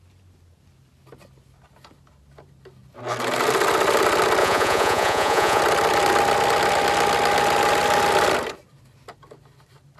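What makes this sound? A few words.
sewing machine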